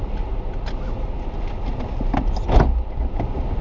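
Steady low rumble of a car heard from inside its cabin, with a few light clicks and a single short knock about three-quarters of the way through.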